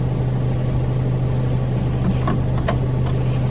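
Car engine idling, a steady low hum heard from inside the cabin. A few light clicks come near the end as the overhead light switch is pressed.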